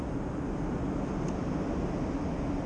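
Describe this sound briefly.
Steady low rumble on a ferry's open deck: wind buffeting the microphone over the hum of the ship's machinery.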